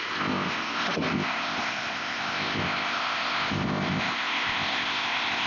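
Sugarcane harvester working through standing cane, a steady engine and machinery noise, with brief low rumbles about half a second in and again about three and a half seconds in.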